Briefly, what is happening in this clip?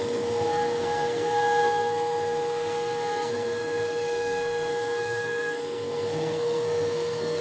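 Holztek RT1325V single-spindle CNC router cutting a wood panel: a steady high-pitched spindle whine over the noise of the bit in the board.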